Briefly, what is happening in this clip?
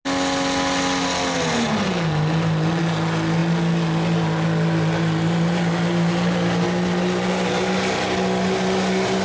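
Diesel pickup truck engine running flat out under load as it pulls a weight sled.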